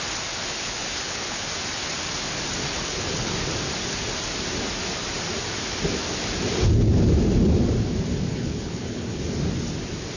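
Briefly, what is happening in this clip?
Heavy rain falling steadily in a thunderstorm.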